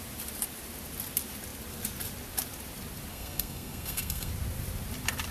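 Light plastic clicks and taps from handling an Asus X441M laptop's plastic keyboard top case, with a quick cluster of clicks about five seconds in as it is set down onto the laptop base. A steady low rumble runs underneath.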